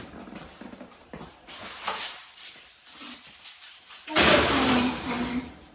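A baking dish being slid into a home oven, with scraping and rattling of the oven rack and door, loudest in the last second and a half.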